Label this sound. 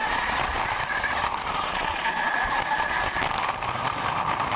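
RC car motor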